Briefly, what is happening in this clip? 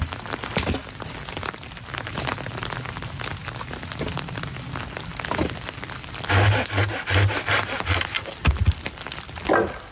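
Dead wooden branches cracking and knocking as firewood is handled and snapped, in irregular sharp cracks and thuds.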